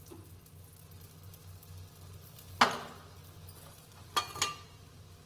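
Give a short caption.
Besan chila cooking in a frying pan, with a faint steady sizzle.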